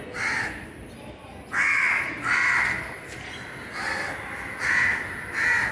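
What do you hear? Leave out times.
Crows cawing repeatedly, about a dozen harsh caws, some in quick pairs: agitated crows calling at a cat close to their nest.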